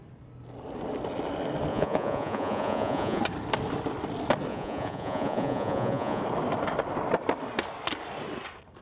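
Skateboard wheels rolling over concrete, growing louder over the first couple of seconds, with several sharp clacks of the board along the way. The rolling cuts off near the end, followed by a single loud smack.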